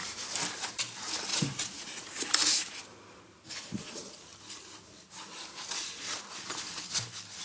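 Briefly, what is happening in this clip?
Polystyrene packing peanuts rustling and crinkling against the sides of a cardboard box as a ferret burrows and thrashes among them. The noise comes in uneven bursts with short lulls.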